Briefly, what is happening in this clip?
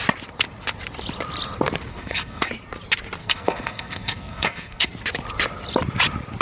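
Tennis ball struck with a racket and bouncing on a hard court during a baseline rally: a steady run of sharp pops of ball on strings and bounces, with the player's footsteps on the court between them.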